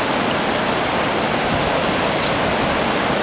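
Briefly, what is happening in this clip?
Fast river water rushing steadily over rocks in white-water rapids below a weir.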